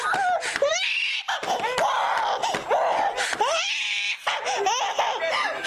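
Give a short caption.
Baby girl laughing hard, a run of quick belly laughs in repeated bursts.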